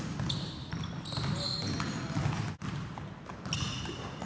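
A basketball dribbled on a hardwood gym floor, with sneakers squeaking sharply several times as the player cuts and drives. The sound drops out briefly just past halfway.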